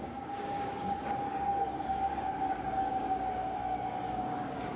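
A long, steady whistle-like tone that sinks slowly in pitch, over a background of rumbling street noise.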